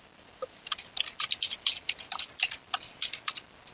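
Typing on a computer keyboard: a quick run of keystrokes that starts about a second in and stops shortly before the end, entering an IP address.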